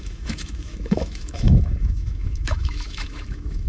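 Steady low rumble of wind and water around a small fishing boat at sea, with scattered light clicks from handling gear and a louder dull thump a little before halfway.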